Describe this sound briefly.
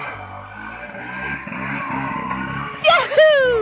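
Vespa scooter engine running and revving, growing louder as the scooter is lifted into a wheelie.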